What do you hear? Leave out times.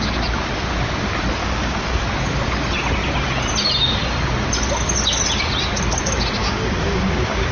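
Woodland birds chirping and calling: a run of short, high calls over a steady background hiss.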